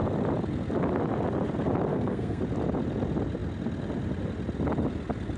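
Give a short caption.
Wind buffeting the microphone.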